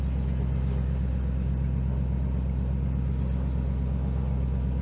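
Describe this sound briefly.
A 1977 Chevrolet 30 pickup's 350 cubic-inch V8 gas engine running at a steady idle, with a deep, even rumble that does not change pitch.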